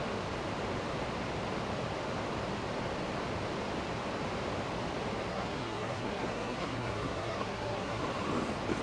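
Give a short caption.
Steady, even hiss of room background noise with no distinct sounds.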